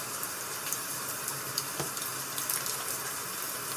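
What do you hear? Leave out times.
Crackling wood fire: a steady hiss with sharp pops and snaps at irregular moments.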